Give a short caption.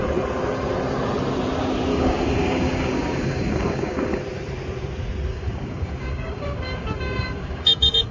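Tractor engines running as a line of tractors drives past.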